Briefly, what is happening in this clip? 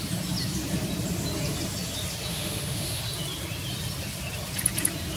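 Steady low outdoor background rumble with faint bird calls.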